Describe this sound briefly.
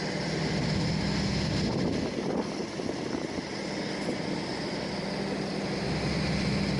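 Marine diesel engine running with a steady low drone that swells louder at times.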